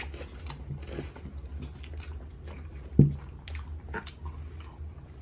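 Pizza being bitten and chewed: small clicks and crackles of eating over a low steady hum, with one sharp, loud thump about three seconds in.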